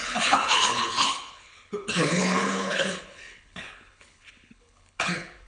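A teenage boy coughing hard in two long fits, then a short one near the end, his throat burned by a taste of hot sauce.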